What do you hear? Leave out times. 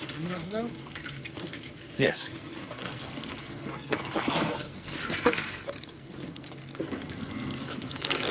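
Water trickling and pouring, in keeping with a bass boat's livewell being pumped out, under indistinct voices and scattered knocks.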